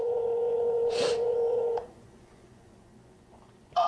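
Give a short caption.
A telephone ringback tone heard through a cell phone.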